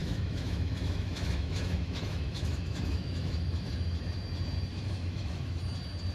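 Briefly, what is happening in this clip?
Double-stack intermodal freight train's container well cars rolling past: a steady low rumble.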